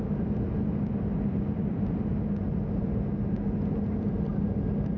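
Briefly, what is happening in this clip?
Steady cabin drone of a Boeing 747 in flight on final approach: engine hum and rushing airflow, with a constant low hum.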